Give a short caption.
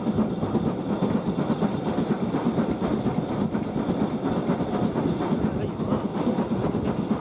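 Steam-hauled train on the move behind a BR Standard Class 4 2-6-4T tank locomotive: a steady, loud rumble and clatter of wheels on the rails, heard from an open carriage window close behind the engine.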